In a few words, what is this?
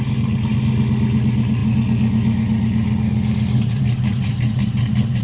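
truck exhaust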